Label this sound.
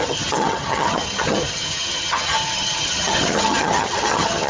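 steam locomotive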